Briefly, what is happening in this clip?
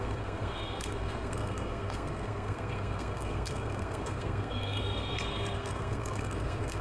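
Fingers mixing and squeezing rice with dal on a plate, making faint wet squishing with a few light clicks, along with some chewing. Three short high-pitched tones come and go.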